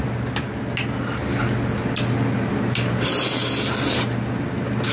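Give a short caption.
A person eating noodles with wet mouth smacks and chewing clicks.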